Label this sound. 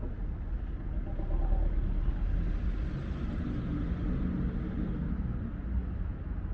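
car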